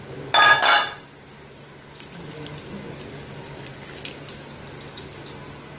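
Two quick metallic clanks from a stainless steel bowl about half a second in, ringing briefly. After that come faint clicks as a hand stirs chopped mushrooms in water in the bowl.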